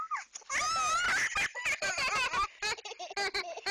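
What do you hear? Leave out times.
Young children giggling and laughing uncontrollably in rapid, high-pitched bursts, with short breaks for breath.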